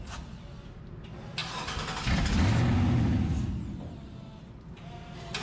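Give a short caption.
An engine installed in an old pickup on jack stands being started.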